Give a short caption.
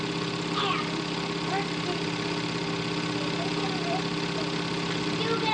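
A steady mechanical hum that never changes in pitch, with voices talking faintly over it now and then.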